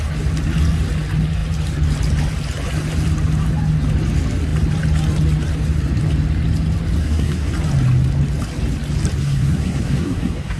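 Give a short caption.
An engine idling steadily with a low hum, over low wind rumble on the microphone.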